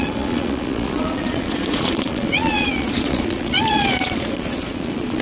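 Domestic cat meowing about four times, short meows that fall in pitch.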